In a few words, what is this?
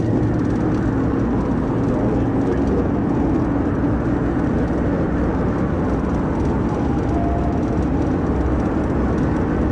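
car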